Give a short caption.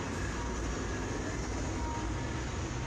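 Steady rushing roar of running workshop machinery, constant in level and heavy in the low end, with a faint high tone coming and going.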